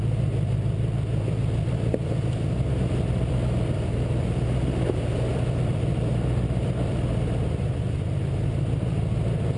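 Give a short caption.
A 2006 Nissan Titan's V8 engine running steadily as the truck drives down a rough, rocky mountain track.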